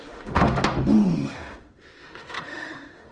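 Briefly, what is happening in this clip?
Irregular knocks and clunks of a heater box housing being pushed and shifted against a car's firewall to line up its mounting studs, with a few short sounds that slide down in pitch.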